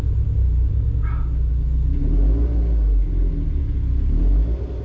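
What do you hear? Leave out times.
Supercharged Mazda MX-5 NC's four-cylinder engine running hard under a heavy low rumble, its revs rising and falling.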